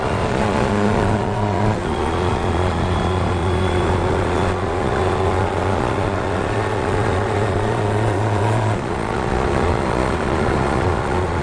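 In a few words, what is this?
race car engine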